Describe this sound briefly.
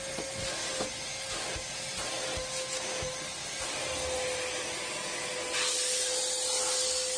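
Prestige Typhoon 05 wet-and-dry vacuum cleaner with a 1200-watt motor running with a steady whine while its nozzle rubs and knocks across a car's dusty floor carpet.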